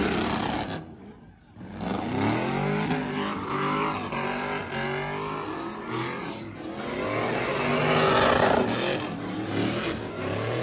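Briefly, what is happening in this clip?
Pickup truck engine revving repeatedly, its pitch sweeping up and falling back several times.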